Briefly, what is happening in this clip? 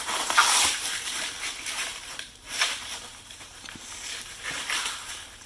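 Shredded paper packing rustling and crinkling as it is pulled and pushed aside by hand, in irregular bursts with short pauses between them.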